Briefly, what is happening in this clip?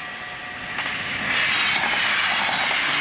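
Dutch level-crossing warning bells ringing steadily.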